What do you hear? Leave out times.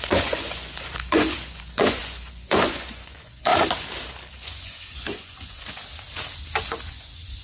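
Chopping wood.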